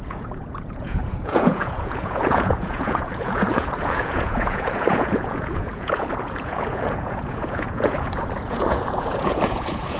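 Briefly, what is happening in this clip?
Rough surf washing and splashing around, with wind buffeting the microphone.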